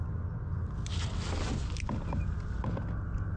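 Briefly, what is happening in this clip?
Handling noise as pliers work a hook out of a small yellow perch held over a kayak.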